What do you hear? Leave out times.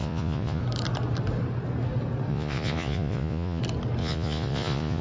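Crinkly plastic snack bag rustling and crackling in a run of sharp clicks as it is handled, over a steady low rumble.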